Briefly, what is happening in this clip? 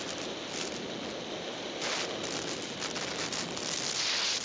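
Wind rushing over the microphone at speed, with the hiss and scrape of skis carving through snow swelling with each turn.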